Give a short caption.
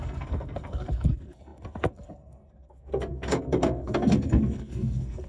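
Tractor engine running steadily.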